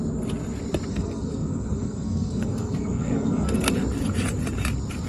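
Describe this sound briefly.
A metal pry bar scraping and clicking against asphalt shingles as shingle tabs are worked loose and lifted, in scattered short strokes.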